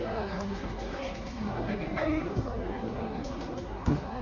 Santiago, Région métropolitaine de Santiago, Chili - Al mercado central
Al mercado central
Santiago, Santiago Metropolitan Region, Chile, 13 December 2008, 14:01